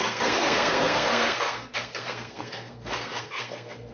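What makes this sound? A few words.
latex balloons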